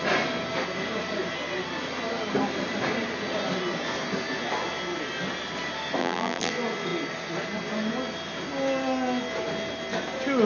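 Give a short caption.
A steady mechanical drone with indistinct voices over it and a couple of sharp clicks.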